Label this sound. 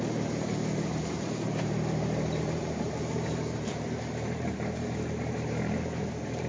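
truck engine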